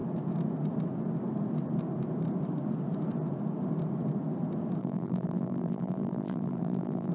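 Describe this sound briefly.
Steady cabin noise inside an Airbus A330-202 in flight: the rush of the jet engines and the airflow past the fuselage, heard through the window seat.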